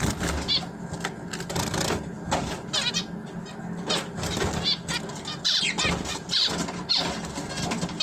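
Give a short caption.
Caged finches: short high chirps scattered throughout.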